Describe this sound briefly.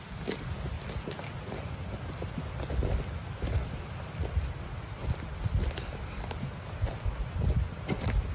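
Irregular footsteps on a forest floor, with short crunches and snaps of twigs and litter underfoot.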